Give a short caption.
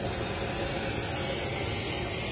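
Steady hiss and rumble of a street-stall gas wok burner, with food being fried and tossed in the wok above it.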